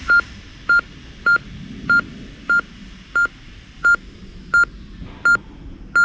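Cardiac monitor/defibrillator giving its pulse beep, one short single-pitch beep with each heartbeat, about ten beeps spaced roughly two-thirds of a second apart that draw slightly further apart toward the end.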